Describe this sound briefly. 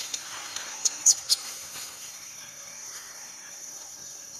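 Steady high-pitched insect drone from the forest.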